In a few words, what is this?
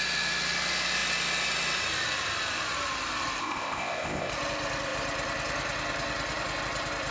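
mower engine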